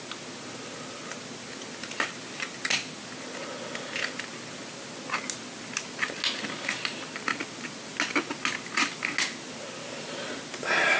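Hands working at a plastic toy and its packaging, pulling a rubber band off the toy's small door: scattered light clicks and taps, coming thick and fast in the second half, with a short louder rustle near the end.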